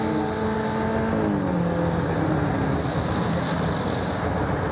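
Engine of a tractor-pulling competition vehicle running loudly, its pitch falling about one and a half seconds in.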